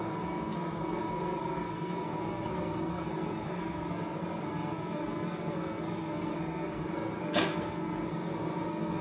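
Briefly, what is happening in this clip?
A stainless steel coil winding machine runs in automatic mode, winding steel rod onto its mandrel with a steady mechanical hum.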